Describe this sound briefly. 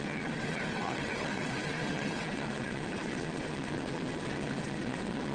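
Empty coal cars of a CSX freight train rolling past, a steady loud noise of steel wheels running on the rails.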